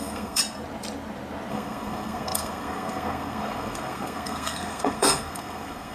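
Metal fork clinking against a small plate while eating noodles: a few light clicks, then two louder clinks close together about four and a half seconds in as the plate is set down.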